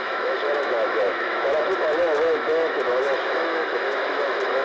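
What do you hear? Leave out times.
A distant station's voice coming in over a CB radio, buried in heavy static and noise, its pitch wavering and the words hard to make out.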